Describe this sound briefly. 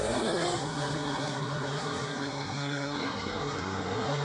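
Two alcohol-burning nostalgia funny car engines launching off the line side by side and running down the drag strip at full throttle, loud and steady.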